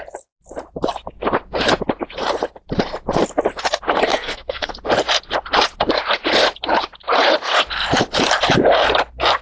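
Cardboard box and clear plastic blister tray scraping and crinkling as they are handled and the tray is slid out of the box: a dense run of irregular rustles and scrapes starting about half a second in.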